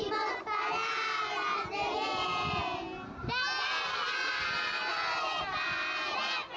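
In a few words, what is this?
children's chorus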